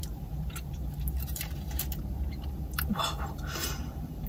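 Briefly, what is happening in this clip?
A person chewing seasoned Taco Bell fries with the mouth closed, with many small wet mouth clicks, over a low steady hum.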